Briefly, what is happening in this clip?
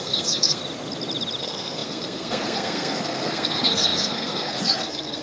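Field insects chirping in fast, evenly pulsed trains over a steady high buzz.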